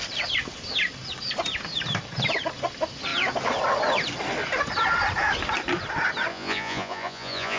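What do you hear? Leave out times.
A flock of chickens clucking, with many short calls overlapping one after another all the way through.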